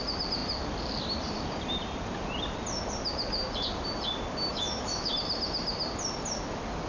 Forest birds singing, trees rustling, then a plane humming above ruins it all.
Recorded with Zoom H2n, 2CH, deadcat, handheld.